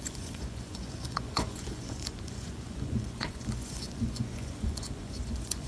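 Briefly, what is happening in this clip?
Small circuit board handled and turned over in nitrile-gloved fingers: a handful of sharp clicks and taps at irregular intervals, with lighter ticks between them.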